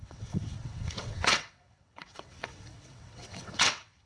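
Skateboard wheels rolling on concrete, ending in a sharp clack of the board about one and a half seconds in; after a short pause come a few lighter knocks and a second loud clack of the deck hitting the ground near the end.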